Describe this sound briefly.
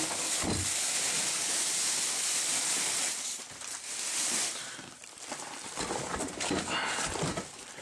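Rustling and scraping of a fabric traction-splint bag being handled.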